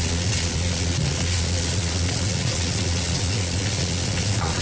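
Minced beef with onions and spices sizzling steadily in a nonstick frying pan, stirred with a wooden spoon that now and then gives a light scrape against the pan.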